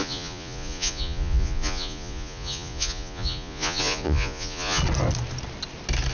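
Ficus leaves being plucked off by hand: a scattered series of small snaps and rustles, about one a second, as each leaf is pulled from the branch.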